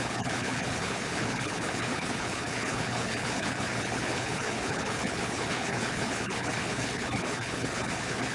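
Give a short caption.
Tractor engine and belt-driven grain auger running steadily, carrying wheat up the tube and pouring it into a gravity wagon.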